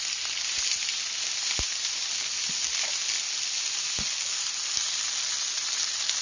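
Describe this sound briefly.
Zucchini and asparagus sizzling in oil in a hot pan.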